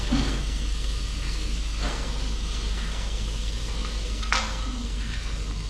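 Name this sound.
frying food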